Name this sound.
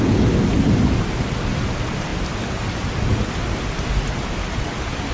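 thunderstorm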